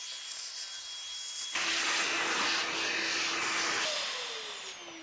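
Vacuum cleaner sucking dust out of a cast-iron electric motor end cap through its hose nozzle. The sucking gets louder about two seconds in. About four seconds in the vacuum is switched off and winds down, its motor whine falling steadily in pitch.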